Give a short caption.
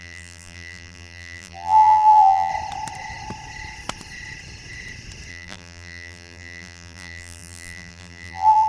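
Night chorus of crickets and other insects trilling steadily, one of them in a slow, even pulse.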